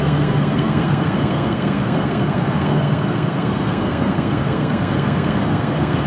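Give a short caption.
E6 series Shinkansen standing at the platform with its onboard equipment running: a steady low hum under a constant noise, with a faint thin high whine.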